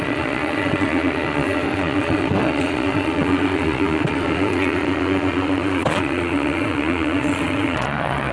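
SM 488 electric multiple unit standing at the platform, its equipment giving a steady hum with a fixed tone and a few sharp knocks. The hum cuts off about eight seconds in.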